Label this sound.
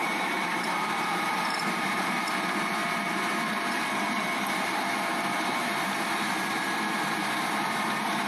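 CNC machine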